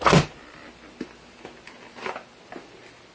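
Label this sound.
bin lid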